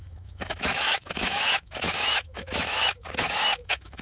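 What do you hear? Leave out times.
Milwaukee Fuel cordless impact wrench spinning lug nuts off a truck wheel in a quick series of short trigger bursts, each a brief motor whine.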